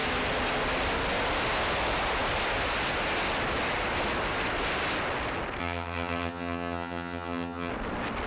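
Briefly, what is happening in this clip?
Dirt bike engine revving up several times as it accelerates over rough grass.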